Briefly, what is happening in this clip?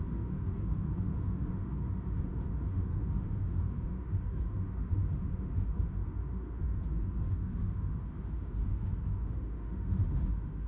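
An Opel Astra H on the move, a steady low rumble of engine and road noise.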